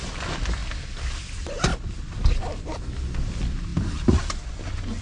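Rustling of a ski shell jacket being pulled on and adjusted, with a couple of sharp knocks, over a steady low rumble.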